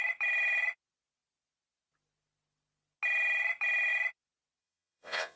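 Telephone ringing with the British double ring, two rings of two short bursts each about three seconds apart. A short click near the end as the call is answered.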